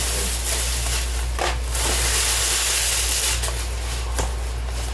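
Plastic shopping bag rustling as groceries are taken out of it, with a couple of light knocks, over a steady low hum.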